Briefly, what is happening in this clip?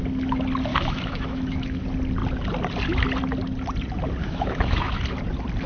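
Water splashing and lapping against a kayak, with many small irregular splashes, and wind rumbling on the microphone. A faint steady hum sits underneath, breaking off now and then.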